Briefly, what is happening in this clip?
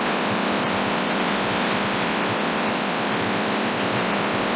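Laminar flow hood's blower running: a steady rush of filtered air with a low hum under it.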